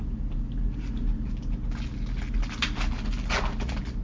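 Foil trading-card pack wrapper crinkling and tearing open by hand. The crackles come in a quick flurry over the second half, loudest a little after the middle.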